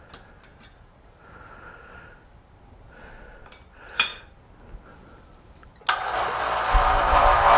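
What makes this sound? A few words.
electric hoist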